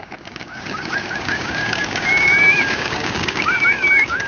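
A flock of racing pigeons released at once from opened baskets: a dense rush of flapping wings that builds about half a second in and keeps up. Short rising whistle-like notes sound repeatedly over it.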